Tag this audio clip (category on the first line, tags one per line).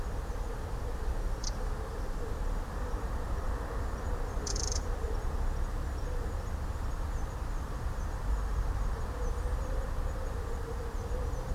Soundscapes > Nature
raspberry-pi
meadow
field-recording
nature
phenological-recording
alice-holt-forest
soundscape
natural-soundscape